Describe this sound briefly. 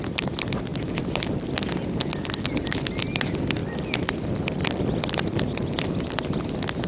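Wood logs burning in a fireplace, crackling with frequent irregular sharp pops over a soft steady rush of flame.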